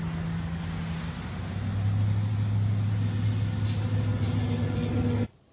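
An engine running nearby: a steady low hum over a noisy bed, dropping in pitch and growing louder about a second in, then cutting off suddenly near the end.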